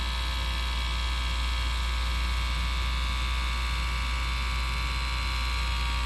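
Split-Ender Pro 2 split-end trimmer's small electric motor running with a steady buzzing whine as it is guided down a strand of hair to trim the ends.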